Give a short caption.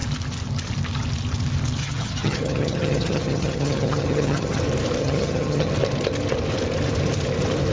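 Eggs frying in hot oil in a wok: a steady sizzle, with a metal ladle scraping and tapping against the wok as the eggs are broken up and stirred.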